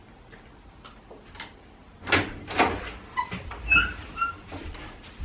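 A person moving about a room and getting into place: two loud knocks, then a few short squeaks and light knocks.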